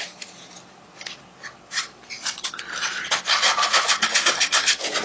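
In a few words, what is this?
hand sanding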